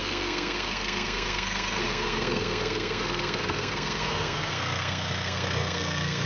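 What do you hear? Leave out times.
Electric jigsaw cutting a curve through a white-faced particleboard panel, the motor and reciprocating blade running steadily.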